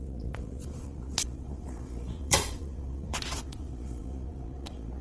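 Handling noise from a phone camera carried through a room: a few clicks and knocks, the loudest about two and a half seconds in and a short rustle just after, over a steady low hum.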